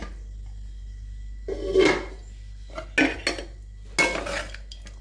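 Steel ladle scraping and knocking against a metal pan as rice-noodle sevai is stirred and scooped, with a few sharp clinks about one and a half, two and a half and three and a half seconds in, over a steady low hum.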